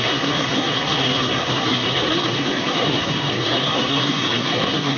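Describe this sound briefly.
Band sawmill running as a jackfruit log on its carriage is fed through the blade.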